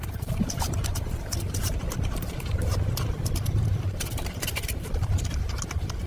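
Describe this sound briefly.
Close-miked eating by hand: chewing and wet mouth sounds with many sharp, irregular clicks, and fingers squelching through rice and curry gravy.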